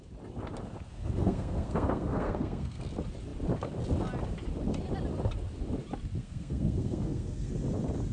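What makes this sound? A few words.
wind noise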